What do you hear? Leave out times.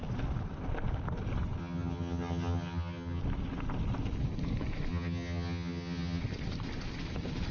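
Mountain bike running fast downhill over a gravel track strewn with dry leaves: a steady rush of wind buffeting the microphone and tyre noise, with constant small knocks and rattles as the bike bounces over the rough ground.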